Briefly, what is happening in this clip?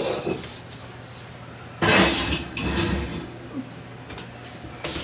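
Metal clattering at an oven.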